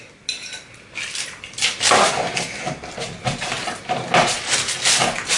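Metal forks scraping and clinking against a foil tray and a ceramic bowl while cheesy chips are picked up. The scrapes and clicks come in a busy run from about a second in.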